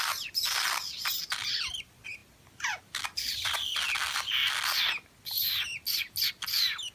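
Rosy Bourke's parakeets chirping and warbling in a run of quick, high calls, with a short pause about two seconds in and a string of brief chirps near the end.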